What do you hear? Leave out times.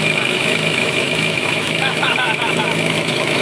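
Portable fire pump engine running at a steady idle.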